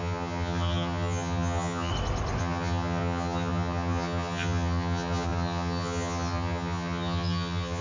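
Outdoor background with a steady low rumble, small birds chirping and trilling now and then, and a few faint knocks.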